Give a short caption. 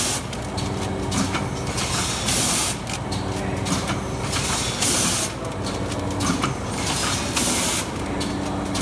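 Rotary premade-pouch packing machine running.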